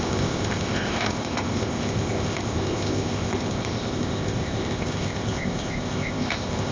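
Steady background hiss with scattered sharp clicks, the loudest about six and a half seconds in, and a few faint high chirps shortly before it.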